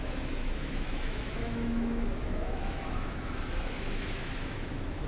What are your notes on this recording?
short walk in the Intercontinetal Hotel lobby, (Sony PCM D50, OKM2)